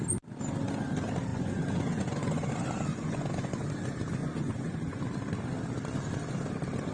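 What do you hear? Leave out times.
Trials motorcycle engine running and being blipped.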